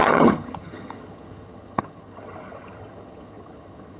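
A single loud shotgun shot, its report fading away over about half a second. A faint click follows about two seconds later.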